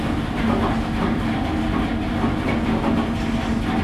興港北街, Magong City - Ice making factory
In the fishing port, Ice making factory, Ice delivery to large fishing vessels
Zoom H2n MS+XY
Magong City, Penghu County, Taiwan, 23 October 2014, 08:59